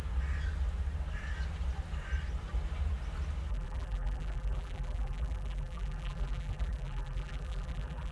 Punto Franco Vecchio, Molo, Trieste, Italy - sound in a concrete refuge
in a small concrete refuge at the waterfront, probably used to protect workers from strong waves
(SD702, DPA4060)